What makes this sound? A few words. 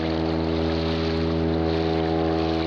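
propeller plane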